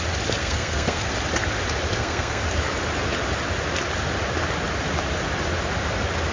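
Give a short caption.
Steady rush of running water from a mountain stream, with scattered light crunches and ticks of footsteps on a rocky gravel trail.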